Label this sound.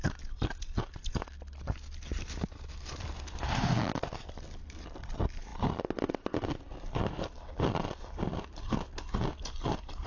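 ice eating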